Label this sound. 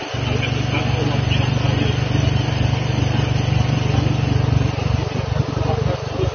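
engine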